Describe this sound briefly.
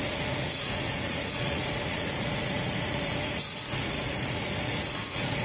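Sliding table saw running steadily, its blade cutting through plywood in repeated passes as the corners of a blank are trimmed off.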